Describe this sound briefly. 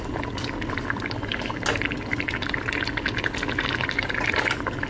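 Thick colocasia-leaf curry bubbling at a steady simmer in a stainless steel pan, with small scattered pops.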